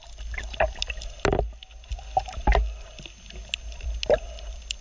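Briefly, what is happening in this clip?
Water sloshing and muffled underwater sound picked up by a camera in a waterproof housing at and below the surface: a steady low rumble broken by irregular sharp knocks and clicks.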